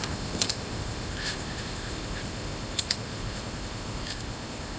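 Computer mouse button clicks while choosing items from menus: a few short sharp clicks, mostly in quick pairs, over faint steady room hiss.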